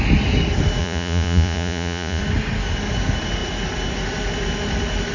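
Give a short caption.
A flatbed tow truck's engine running steadily with a constant hum.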